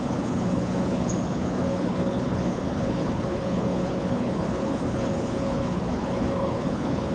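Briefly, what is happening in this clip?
Steady mechanical hum of the Niederfinow ship lift's drive machinery running.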